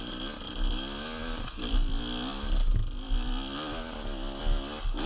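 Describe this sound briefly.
Two-stroke Beta enduro motorcycle engine revving up and down as it picks its way uphill over loose brush and rocks, with knocks and clatter from the bike and debris.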